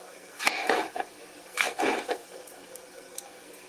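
Hands gathering soft, overripe peach pieces off the countertop, in two short bursts of handling noise about a second apart.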